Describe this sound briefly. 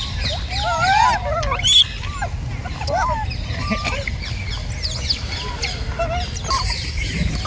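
Many short, arching animal chirps and calls throughout.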